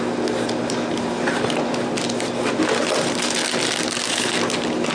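Clear plastic bag crinkling as it is handled, in irregular crackly bursts, loudest about three seconds in.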